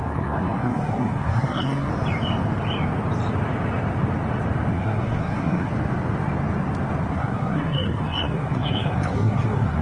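Osprey calling in two quick series of about four short, high chirps each, about one and a half seconds in and again about seven and a half seconds in, over a steady low background rush.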